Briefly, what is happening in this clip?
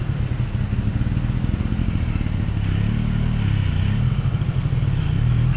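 Trials motorcycle engine running at low revs with short blips of the throttle.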